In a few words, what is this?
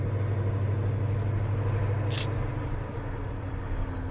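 diesel locomotive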